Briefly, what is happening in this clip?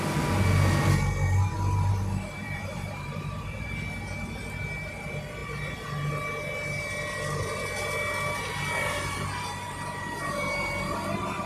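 Volvo ABG5870 asphalt paver running as it lays asphalt.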